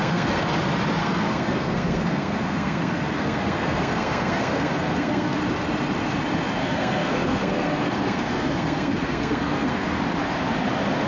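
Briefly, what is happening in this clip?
Union Pacific streamlined passenger cars rolling past on the rails, a steady noise of wheels and trucks on the track.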